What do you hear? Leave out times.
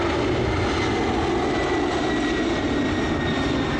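Boeing 747-400 jet engines at takeoff thrust through the takeoff roll, lift-off and climb-out: a steady roar with a high whine.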